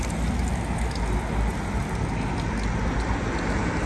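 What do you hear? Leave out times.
Steady outdoor background noise: a continuous low rumble under an even hiss.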